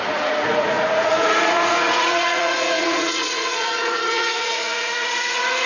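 Several open-wheel single-seater race cars passing on track, their engines running at high revs. Overlapping engine notes rise slowly in pitch as the cars accelerate.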